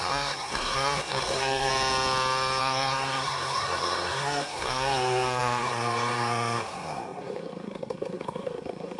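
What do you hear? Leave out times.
Chainsaw at full throttle ripping lengthwise through a mahogany log in freehand milling.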